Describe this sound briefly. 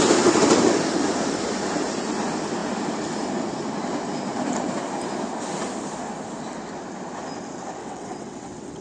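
KTX high-speed train passing through a station at speed without stopping.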